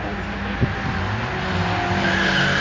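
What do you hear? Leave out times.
Street-racing cars accelerating hard.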